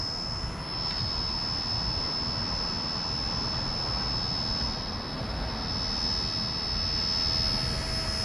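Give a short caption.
Electric micro RC helicopter (XK EC145) running in flight, its motor and rotors making a steady high whine. The sound swirls and shifts as the helicopter moves about in the air.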